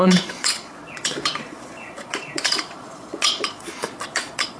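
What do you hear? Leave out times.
Steel open-end wrenches clicking and clinking against an adjustable pushrod's adjuster and jam nut in irregular, sharp metallic taps, as the adjuster is turned to set pushrod length.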